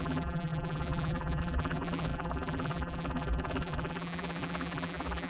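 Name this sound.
aircraft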